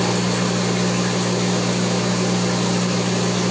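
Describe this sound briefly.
Steady electrical hum with a constant hiss over it, unchanging throughout: mains-powered aquarium pumps and filters running.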